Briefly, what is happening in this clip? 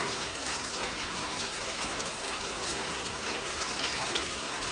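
Steady patter of rain, many small drops ticking without a break.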